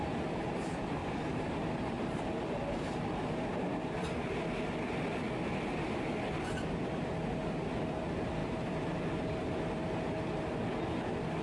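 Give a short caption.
Tokaido Line New Rapid Service electric train heard from the driver's cab while running at speed: a steady rumble of wheels on rail under a steady motor hum.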